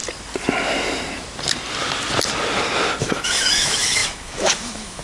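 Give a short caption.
Boat motor just shut off.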